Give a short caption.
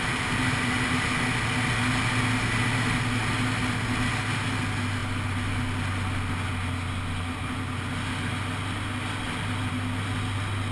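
Honda CBF600 SA motorcycle's inline-four engine running steadily on the move, under a wash of wind and road noise.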